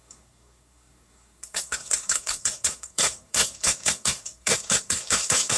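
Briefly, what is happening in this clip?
A spatula knocking and scraping quickly against a baking pan of cake batter.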